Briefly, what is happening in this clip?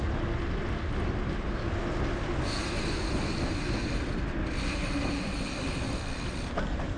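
Gravel bike being ridden off-road: steady rumble of tyres over rough ground and wind on the microphone.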